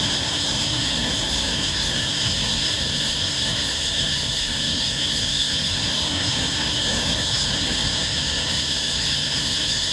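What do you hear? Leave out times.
Steady, unbroken high hiss of an insect chorus, with no rise and fall over the whole stretch.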